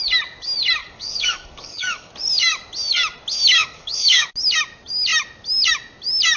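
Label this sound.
eagle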